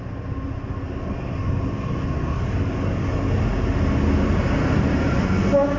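GB Railfreight Class 66 diesel locomotive, its two-stroke EMD V12 engine running as it approaches and passes close by, hauling a container freight train. The engine rumble grows steadily louder as it nears.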